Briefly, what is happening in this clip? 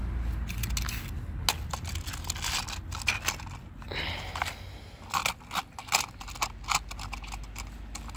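Small die-cast toy cars and a plastic toy car-carrier truck clicking and clattering as they are handled.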